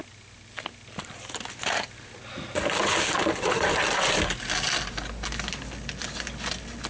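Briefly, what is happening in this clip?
Small plastic bags of metal jig heads and weights being handled.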